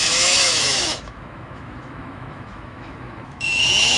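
Electric drill on its lowest speed running a 3/64-inch bit through a soft brass gas-stove orifice. The motor whine drops in pitch and dies away about a second in, then spins back up to a steady whine near the end.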